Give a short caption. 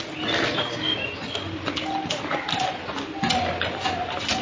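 Eating by hand: scattered small clicks and smacks of chewing and of fingers scraping food across a steel plate.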